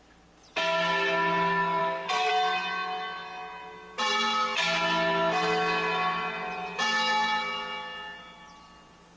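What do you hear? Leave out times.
Church bells of a five-bell Ambrosian ring tuned E, F♯, G♯, A and B, struck one at a time in a slow tune, a concerto.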